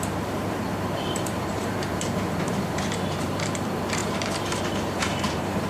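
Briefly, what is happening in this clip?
Computer mouse and keyboard clicking at irregular intervals, over a steady low hum.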